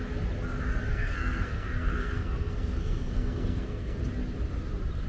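A bird calling several times in short, harsh calls in the first half, over a steady low rumble.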